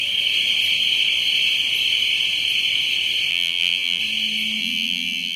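Crickets chirring steadily in a high, even band, a nature layer under a meditation chant recording. About four seconds in, a low steady tone comes in beneath them.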